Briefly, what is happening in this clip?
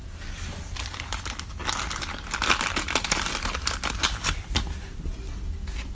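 Plastic card sleeves and the foil wrapper of a 2019 Panini Mosaic basketball pack being handled, crinkling and rustling in scattered bursts with small clicks, as the wrapper is torn open.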